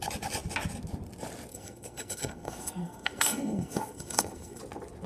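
Hands working at a taped cardboard shipping box: uneven scraping, rustling and light taps on the cardboard as the box is gripped, tipped over and its packing tape picked at.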